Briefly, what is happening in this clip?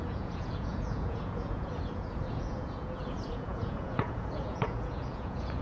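A basketball being dribbled.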